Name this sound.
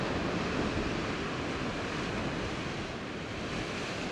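ocean waves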